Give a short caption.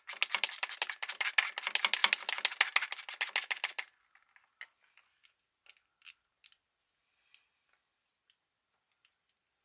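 Hand ratchet clicking rapidly as the last bolt holding the fuel injection pump is backed out.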